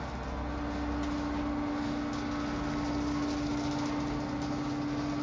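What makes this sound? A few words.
hum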